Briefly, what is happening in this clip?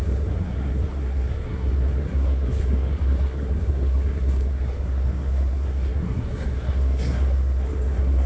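Metra commuter train rolling along the track, heard inside a Budd gallery coach: a steady, heavy low rumble of the car and its running gear, with a few faint clicks and thin high tones now and then.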